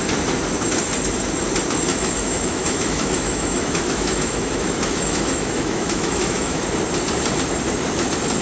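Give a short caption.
New York City Subway 7 line trains of R62A cars running through an elevated station, a loud steady rumble of wheels on rail with clicking over the rail joints.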